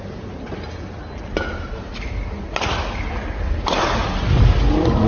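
Badminton rackets striking a shuttlecock: two sharp hits about a second apart, near the middle, over the steady murmur of a crowd in a large hall.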